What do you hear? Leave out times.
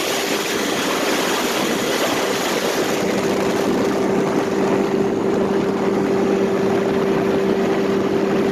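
Paramotor engine and propeller running steadily in flight, with wind noise over the microphone.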